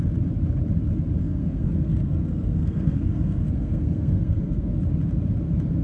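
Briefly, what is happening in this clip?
Steady low rumble of a Boeing 737-700's CFM56 jet engines and rushing airflow, heard inside the passenger cabin during the climb after takeoff.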